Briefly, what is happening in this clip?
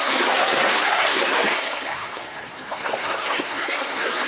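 Ocean waves breaking and washing up a sandy beach.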